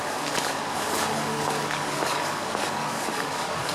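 Footsteps of the person filming, walking at an even pace of about two steps a second on a gritty tarmac yard.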